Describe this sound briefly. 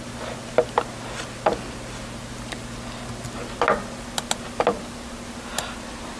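Scattered clicks of a computer mouse and keyboard, single and in pairs.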